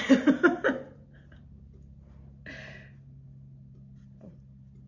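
A woman's short vocal sound in several quick pulses during the first second, then quiet room tone with a steady low hum and one faint brief noise near three seconds.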